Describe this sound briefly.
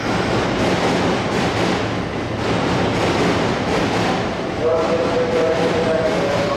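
Sotetsu electric commuter train running into the station over the pointwork, its wheels sounding on the rails as it draws near, over a continuous station background.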